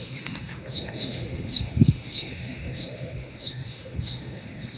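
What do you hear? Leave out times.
Small birds chirping: many short, high chirps with a few falling notes, over a faint low rumble.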